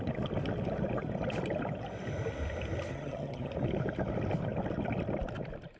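Muffled underwater rumble and gurgle of moving water heard through an action camera's waterproof housing, with scattered sharp clicks. It cuts off abruptly near the end.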